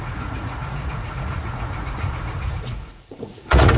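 Steady outdoor background noise, then near the end a single loud thud of a door shutting.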